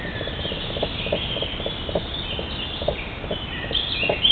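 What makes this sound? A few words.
crane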